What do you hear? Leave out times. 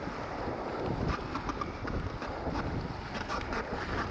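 Whitewater rushing around an inflatable packraft running a river rapid, with splashes from paddle strokes and water slapping the boat. Wind buffets the microphone at the same time.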